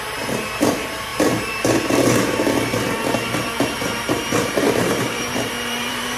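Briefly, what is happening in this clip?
Electric hand mixer creaming butter in a stainless steel bowl, its motor whining steadily with the beaters knocking against the bowl.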